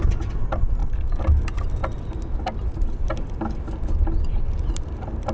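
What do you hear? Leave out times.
Steady low rumble with many short, sharp clicks and taps scattered through it: small finches pecking and cracking seed in a clay dish on a wooden bird table.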